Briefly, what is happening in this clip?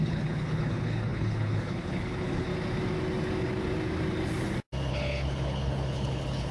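Volvo FH13 480 truck's diesel engine heard from inside the cab, running steadily at low speed, its pitch stepping and gliding up and down as the truck moves off and turns.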